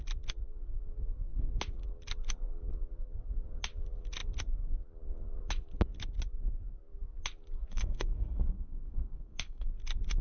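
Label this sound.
rifle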